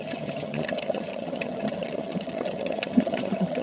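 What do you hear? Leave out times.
Underwater ambience: a steady hiss with a constant crackle of small sharp clicks, a few louder ones scattered through.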